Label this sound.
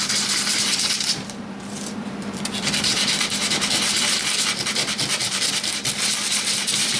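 sanding pad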